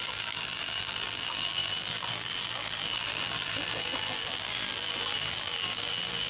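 Fish sizzling on a wire grill over charcoal: a steady hiss with a thin, slightly wavering high whine running through it. A few light clicks come from metal tongs touching the grill, the clearest about half a second in.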